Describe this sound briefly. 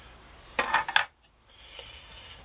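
Handling noises from a plastic boilie rolling table and baits on a worktop.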